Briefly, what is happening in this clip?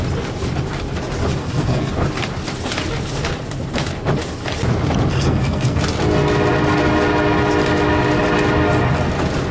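Steady rumble and clatter of a passenger coach rolling on the rails, with clicks from the wheels.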